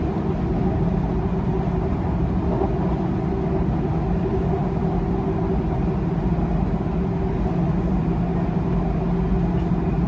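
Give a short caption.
Siemens Inspiro metro train running at speed, around 90 km/h, heard from inside the car: a steady wheel-on-rail rumble with a low traction-motor hum.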